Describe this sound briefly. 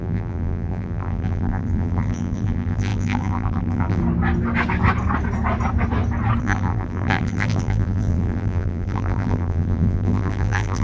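Two dogs play-wrestling, a large curly-coated dog and a small terrier, heard mainly as panting and snuffling with scuffling, with a few stronger bumps now and then.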